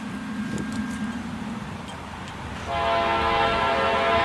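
A diesel locomotive's multi-chime air horn starts about three seconds in and holds one steady chord, louder than what came before. It sounds over a low steady rumble from the oncoming train.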